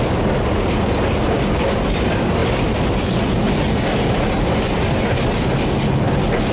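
Tatra tram running along the track: a steady rumble and rattle of wheels on rails, with several short, high wheel squeals scattered through it.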